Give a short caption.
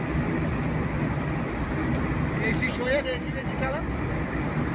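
Car driving through a road tunnel, heard from inside the cabin: a steady, loud engine and tyre noise.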